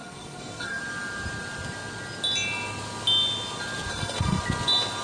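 Wind chimes ringing: a handful of clear metal tones struck at different moments, each ringing on and overlapping the others. Low rumbles come in near the end.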